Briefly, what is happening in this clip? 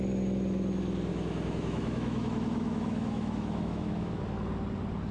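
Heavy truck's diesel engine running steadily under load, its pitch wavering slightly.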